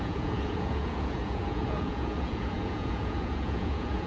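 Siemens light-rail trolley running along the track, heard from inside the driver's cab: a steady low rumble of wheels on rail with a faint steady hum above it.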